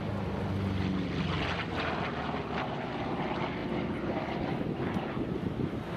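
Republic P-47 Thunderbolt's Pratt & Whitney R-2800 radial engine and propeller running at power as the fighter makes a low pass and banks overhead. The sound is continuous and loud, with no breaks.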